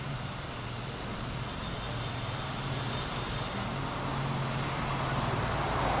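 City street traffic: a steady mix of vehicle noise with a low engine hum running under it.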